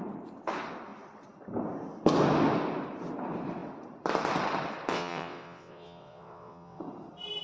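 Sky-shot firework cake firing: a string of about seven sharp bangs at uneven intervals, each trailing off, with a brief whistling tone a little before the last one.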